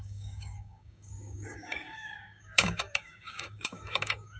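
A single shot from a CDO PCP air rifle with a Lothar Walther barrel, a sharp crack about two and a half seconds in, followed by several quick sharp clicks. A rooster crows faintly in the background before the shot.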